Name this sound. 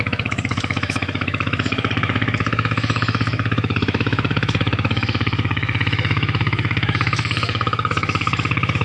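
engine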